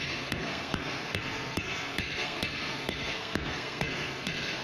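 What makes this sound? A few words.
hammer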